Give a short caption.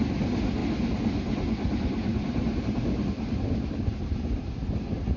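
Three-cylinder Peppercorn A1 Pacific steam locomotive 60163 Tornado running under steam on a climb, heard from its footplate: a loud, steady rush of exhaust, motion and wheels on rail.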